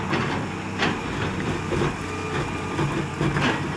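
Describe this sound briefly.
Hitachi Zaxis ZX200 excavator's Isuzu AA-6BG1TRA six-cylinder inline direct-injection diesel running steadily, with sharp clanks and knocks from the machine's work coming at irregular intervals.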